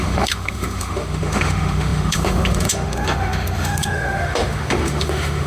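Close-up eating by hand: sharp smacking and chewing clicks as rice and curry are mixed on a steel plate and eaten, over a steady low hum.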